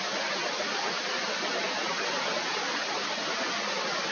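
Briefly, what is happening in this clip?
Steady rush of white-water river rapids churning over rocks, an even hiss-like noise that holds unchanged throughout.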